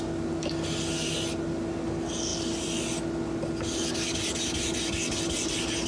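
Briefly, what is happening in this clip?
Straight razor with a taped spine being honed on a wet green whetstone.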